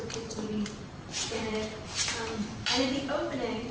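A woman talking: only speech, with no other sound standing out.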